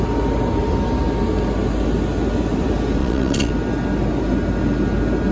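Cooling fans of EG4 6500EX solar inverters running steadily, with one sharp click about three and a half seconds in. The owner takes the clicking for the standby inverters' MPPT charge controller trying to start on weak morning sun and then shutting back off.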